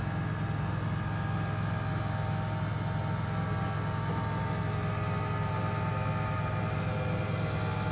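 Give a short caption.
Forklift engine running steadily while its hydraulics turn a Cascade rotating fork clamp.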